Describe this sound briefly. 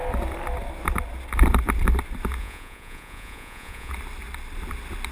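Mountain bike rattling down a rough gravel track at speed, with many sharp knocks and clicks as the wheels hit stones, over a low wind rumble on the camera microphone.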